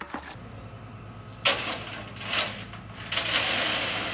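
Flatbed tow truck's engine idling with a steady low hum, with several bursts of rattling noise over it, the longest near the end, as a vehicle is loaded onto the tilted bed.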